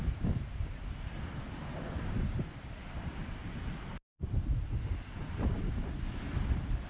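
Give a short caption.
Storm waves surging and breaking over a rocky shore, with heavy wind buffeting on the microphone.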